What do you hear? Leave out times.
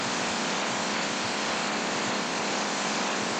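Laminar flow hood's blower running: a steady hiss of moving air with a low hum.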